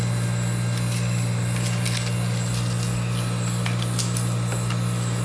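A steady low hum, with faint, scattered crisp snaps of sliced onion rounds being pulled apart into rings by hand.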